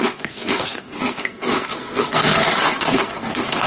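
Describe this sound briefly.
Mouthful of three Lorenz Crunchips potato crisps being chewed, an irregular run of crunching crackles.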